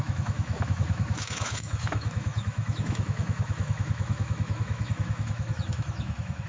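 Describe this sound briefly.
A motorbike engine running at low speed while its tyres roll over and crush old circuit boards and a power supply unit, with cracks and snaps of breaking boards and plastic now and then.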